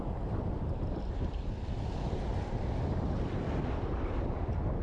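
Wind buffeting the microphone over the steady wash of choppy sea waves, a continuous rushing noise.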